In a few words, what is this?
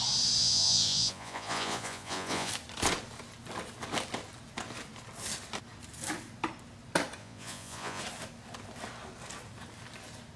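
insects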